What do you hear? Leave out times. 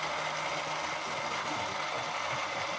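Electric countertop blender running steadily, its motor grinding soaked almonds, cashews and whole spices with a little water into a coarse paste.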